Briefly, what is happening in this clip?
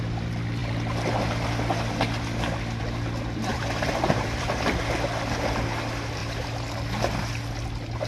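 Water trickling and lapping with scattered light knocks.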